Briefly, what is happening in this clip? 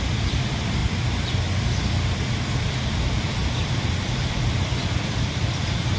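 Steady outdoor background rumble, low and even, with a few faint bird chirps over it.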